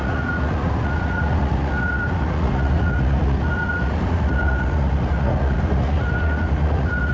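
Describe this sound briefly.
Huge mining haul truck's diesel engine running with a steady low drone.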